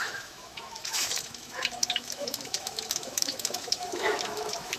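Whole spices frying in hot oil in a brass kadai: bay leaves, cumin seeds and whole garam masala sizzling, with many small scattered pops and crackles.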